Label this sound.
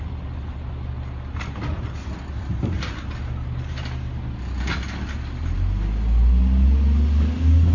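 garbage truck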